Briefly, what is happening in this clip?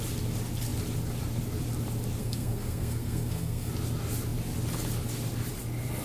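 Steady low mechanical hum.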